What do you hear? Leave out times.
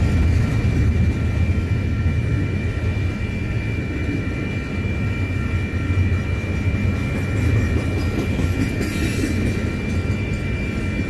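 Double-stack intermodal freight cars rolling past on the rail, a steady loud noise of wheels on track with a constant high-pitched wheel squeal running over it.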